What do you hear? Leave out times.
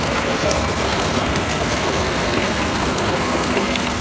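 Water from a decorative tabletop rock fountain pouring in a thin sheet from its spout into the basin below, a steady splashing trickle. A faint steady hum sits underneath.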